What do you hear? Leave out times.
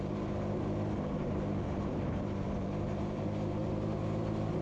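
Go-kart engine running steadily, its speed shifting a little up and down.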